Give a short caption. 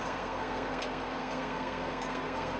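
Inside an AAV-7A1 amphibious assault vehicle, the tracked vehicle runs with a dense, steady clatter.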